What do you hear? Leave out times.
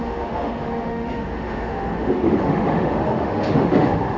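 Interior running sound of a JR E217-series motor car with a Mitsubishi IGBT VVVF inverter.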